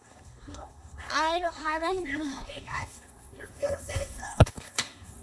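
A child's high voice calling out with a wavering pitch, then a single sharp knock about four and a half seconds in, the loudest sound, from the phone being bumped as it is handled against clothing.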